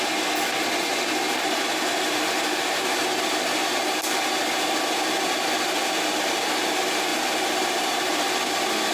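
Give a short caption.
Dog grooming dryer blowing steadily: a constant rushing hum with a few fixed tones, unchanged throughout.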